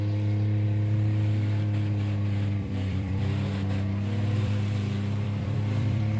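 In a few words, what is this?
truck engine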